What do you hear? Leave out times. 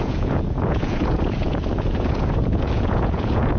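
Mountain bike ridden fast downhill on a rough dirt trail: wind buffeting the camera microphone over a constant rattle and rumble of tyres and bike over the ground.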